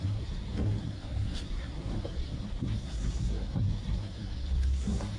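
Wind rumbling on the microphone aboard a small boat, with a few sharp knocks.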